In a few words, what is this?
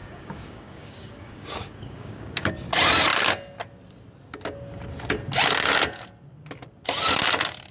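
impact wrench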